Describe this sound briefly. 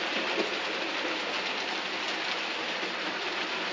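Model railway train of passenger coaches running along the track: a steady rattle of wheels on rails with a few clicks from rail joints.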